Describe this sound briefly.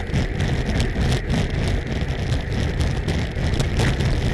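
Steady wind rush and road rumble on a bicycle-mounted camera's microphone while riding at speed.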